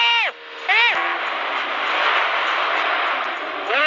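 Sport motorcycle engine revved hard twice in quick succession, each rev sweeping up in pitch, holding briefly and dropping away, followed by a steady rush of wind and road noise at speed.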